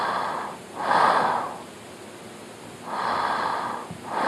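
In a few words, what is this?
breathing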